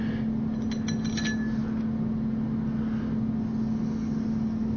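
A quick run of light glassy clinks about a second in, over a steady low electrical hum.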